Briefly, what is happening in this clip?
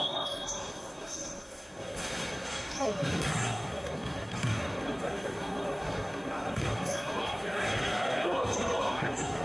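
A basketball bouncing on a wooden gym floor during play, with players' voices echoing in a large sports hall.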